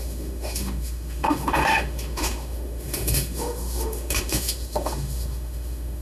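Small pieces of cardboard being handled and cut with scissors: scattered light clicks, snips and rustles, the loudest rustle about one and a half seconds in and a few sharp clicks a little after the middle.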